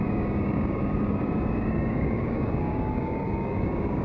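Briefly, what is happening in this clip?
E-flite Apprentice RC plane's electric motor and propeller heard from on board in flight: a steady whine that steps up and down a few times with the throttle.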